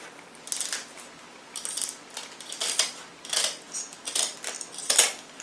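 Scissors snipping through woven trampoline cloth, a faint, irregular series of cuts about once a second.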